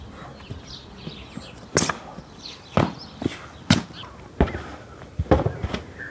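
Foam training sabres striking each other and their guards during sparring: a string of sharp, irregular knocks and thwacks, the loudest about one and a half seconds in.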